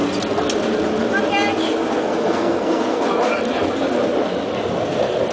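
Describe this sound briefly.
Bombardier Innovia Metro Mark I people-mover car running along an elevated guideway, heard from inside the car as steady rolling and running noise.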